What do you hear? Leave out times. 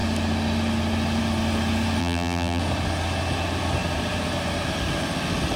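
Case IH 385 articulated four-wheel-drive tractor's diesel engine running steadily under load as it drives past pulling a manure drag-line toolbar, a deep steady drone that thins a little as it moves away.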